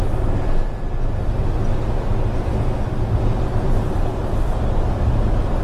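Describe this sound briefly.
Scania R410 truck's 13-litre inline-six diesel running steadily on the move, a constant low drone mixed with road and tyre noise.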